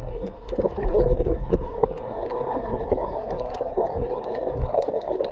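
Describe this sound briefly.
Muffled underwater water noise, as heard by a camera held below the surface.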